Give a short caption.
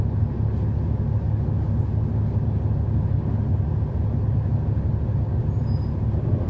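Cummins ISL9 inline-six diesel engine of a NABI 40-SFW transit bus, heard from inside at the rear of the bus, running with a steady low rumble.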